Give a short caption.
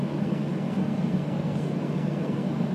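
Cabin hum and whine of a Boeing 737-800's CFM56-7B turbofan engines heard from a window seat.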